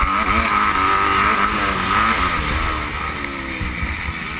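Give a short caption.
Motocross bike engine revving up and down again and again at race pace, heard close up from a camera on the bike, with low wind rumble on the microphone.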